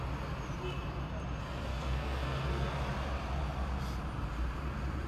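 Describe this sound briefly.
Steady low vehicle rumble heard inside a car's cabin, swelling and easing slowly, with faint indistinct voices in the background.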